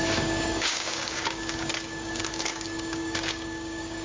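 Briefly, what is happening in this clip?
Macadamia nut optical colour sorter running with a steady hum of several notes. Over the hum come irregular sharp clicks and clatter from the sorting of nuts and shells.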